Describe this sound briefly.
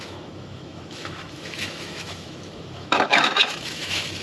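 Plastic cling film crinkling and rustling in several bursts as it is handled and wrapped around a burger patty, over a steady low hum.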